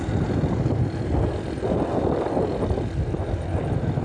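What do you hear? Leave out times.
Motorcycle engine running at riding speed.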